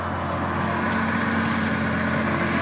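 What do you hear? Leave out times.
Caterpillar Challenger MT875C rubber-tracked tractor's big diesel working steadily under load as it pulls a heavy breaker cultivator through stubble, with the rushing rattle of the implement in the soil over the engine's low hum.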